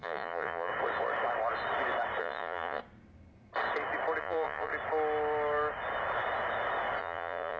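Air traffic control radio heard over a scanner: a thin, static-laden pilot voice transmission that cuts off abruptly. A second transmission breaks in after a short silent gap, with a held 'uh' about five seconds in. It then trails into a steady hiss of an open channel.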